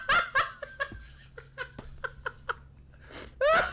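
Men laughing: a string of short, evenly spaced ha-ha pulses, with a louder burst of laughter near the end.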